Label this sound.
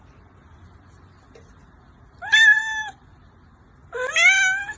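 cat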